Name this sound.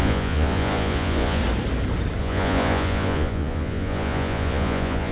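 wind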